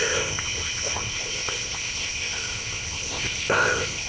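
Night insects chirring steadily in the marsh, with one short, sharp jab about three and a half seconds in as a frog gig is thrust down into the mud and shallow water to spear a frog.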